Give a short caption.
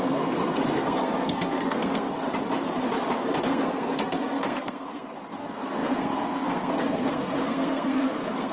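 Miniature 5-inch-gauge battery-electric locomotive running along the track: a steady electric motor hum over wheel-on-rail rumble, with scattered clicks of the wheels over rail joints.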